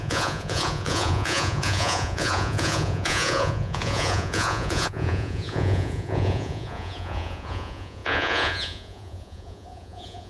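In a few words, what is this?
spatula stirring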